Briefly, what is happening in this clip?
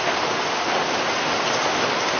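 Rain falling steadily: a dense, even hiss of drops that holds at the same level throughout.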